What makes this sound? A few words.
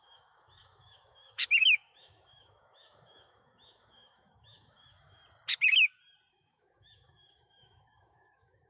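bulbul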